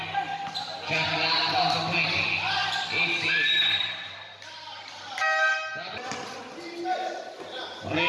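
A basketball being dribbled on a concrete court amid voices in a large covered gym, with a brief horn-like buzz a little past halfway.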